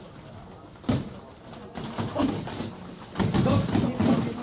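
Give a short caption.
Boxing sparring.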